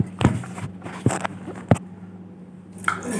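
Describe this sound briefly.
A long-handled broom on a bamboo pole knocks and brushes against the ceiling and walls.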